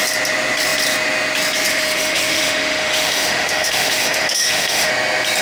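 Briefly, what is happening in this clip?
3D printer extruder's stepper motor repeatedly retracting filament and driving it back in, in a rapid retraction stress test.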